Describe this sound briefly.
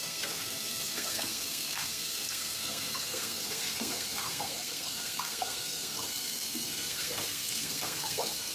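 Water spraying steadily from an LED light-up shower head and splashing in a tiled shower stall, with scattered small splashes and drips.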